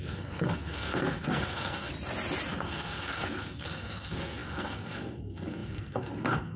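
Clear plastic bag crinkling and rustling as a circular saw is worked out of it, with a few knocks from the handling; the loudest knock comes about six seconds in.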